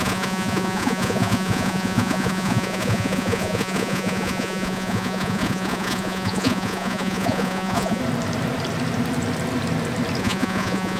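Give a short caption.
Hot oil in a large deep fryer sizzling and bubbling steadily as a batch of breaded bread squares fries.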